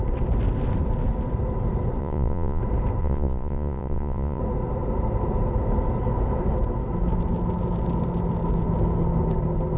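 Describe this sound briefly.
Wind rushing over an action camera's microphone on a fast road-bike descent: a loud, steady rumble with a constant hum running underneath.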